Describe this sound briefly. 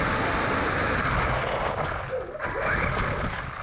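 Electric RC car running.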